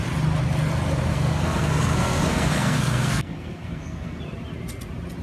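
A motor vehicle running on the road close by: steady noise with a low hum, growing a little louder, then cut off abruptly about three and a half seconds in. After the cut, a quiet outdoor background with a few faint clicks and chirps.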